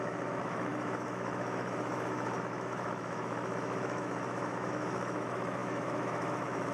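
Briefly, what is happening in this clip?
1985 Belarus 420A tractor's diesel engine running steadily under load, pulling a four-bottom plow through the soil, heard from the operator's seat.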